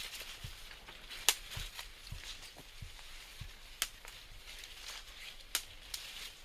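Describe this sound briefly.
Tomato foliage rustling as leaves are broken off by hand, with a few sharp snaps of leaf stalks spread through.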